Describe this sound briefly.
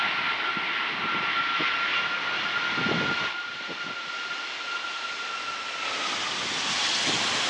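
The four Rolls-Royce RB211 turbofans of a British Airways Boeing 747-400 whine as the airliner lands and passes.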